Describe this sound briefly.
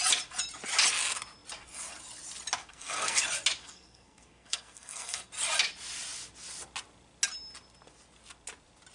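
Metal scraper scraping in the gaps between a bench's wooden slats, clearing out old finish, in quick irregular strokes with short pauses.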